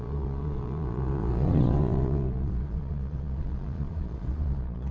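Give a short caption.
Steady tyre and wind rumble inside a 2022 Honda Insight driving with the sunroof open.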